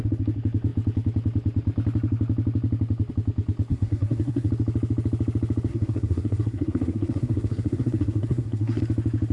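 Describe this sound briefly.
ATV engine running with a regular, pulsing beat.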